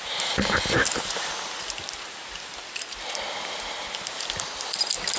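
Handling noise while a small grayling is unhooked from a metal spinner: scattered clicks and knocks of fingers, fish and lure, with two sharper knocks about half a second and a second in and more small clicks near the end.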